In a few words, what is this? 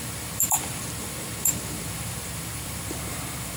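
clicks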